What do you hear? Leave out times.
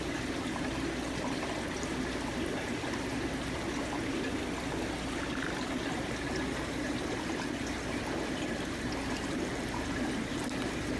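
Steady trickling of running water.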